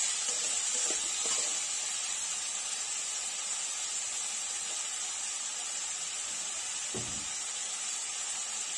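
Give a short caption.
Chopped capsicum, tomato and onion sizzling as they fry in a metal kadai, with a metal spoon stirring and now and then knocking against the pan.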